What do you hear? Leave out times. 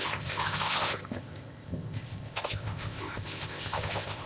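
Wet sand-cement chunks crumbled by hand over a tub of water: gritty crumbling with pieces dropping and splashing into the water, and water trickling from the hands.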